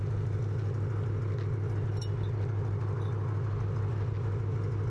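Ford Mustang idling, its exhaust giving a steady, deep, even drone with no revving.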